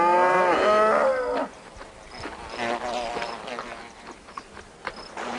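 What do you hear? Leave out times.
Cattle mooing.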